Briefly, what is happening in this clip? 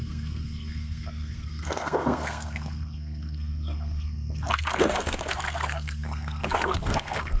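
A hooked largemouth bass splashing and thrashing at the water's surface as it is fought and reeled in. It comes in several irregular bursts.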